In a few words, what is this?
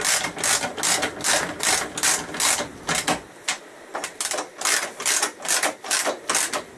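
ratchet wrench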